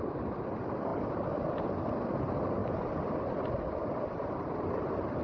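A fast river running high, rushing and breaking over boulders in rapids with a steady noise of water.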